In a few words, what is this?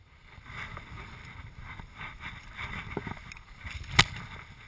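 skis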